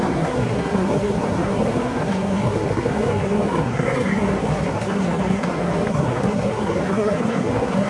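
Pumpkin curry bubbling in a wok on a gas stove, simmering in its added water as it cooks down to thicken. A steady low hum runs underneath.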